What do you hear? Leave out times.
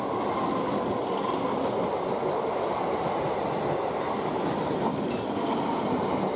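Electric multiple unit (EMU) suburban local train running past close by at speed, its wheels rolling over the track.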